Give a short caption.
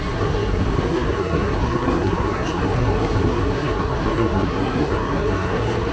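Mumbai suburban electric train (EMU) running at speed, heard from inside the coach: a steady rumble of wheels on rails with a faint continuous hum, and a couple of sharp knocks from the track.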